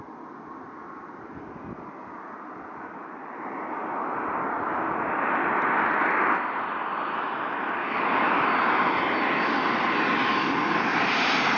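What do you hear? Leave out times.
Boeing 757-200 on landing approach, its Rolls-Royce RB211 turbofans at low power, passing low overhead.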